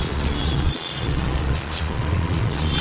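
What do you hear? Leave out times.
Kitchen knife chopping fresh coriander on a wooden board.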